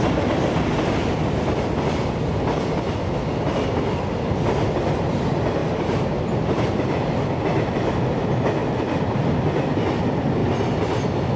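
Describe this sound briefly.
A long freight train running past at speed on the track: a steady rumble of wheels on rail with a fast clickety-clack as the wheels cross the rail joints.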